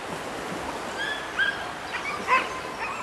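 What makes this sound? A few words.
outdoor ambience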